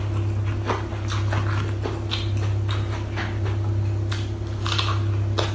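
Close-up mouth sounds of eating: chewing with short irregular clicks and crisp crunches as a raw green chili is bitten and chewed, the crunches clustering near the end. A steady low hum runs underneath.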